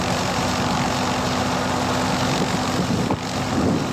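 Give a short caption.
Wheat thresher driven by a Fiat 480 tractor running steadily under load, a loud even drone with a steady low hum, mixed with heavy wind buffeting the microphone.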